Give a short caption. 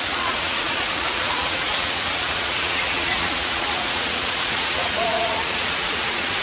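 Steady, even rush of falling water from a waterfall.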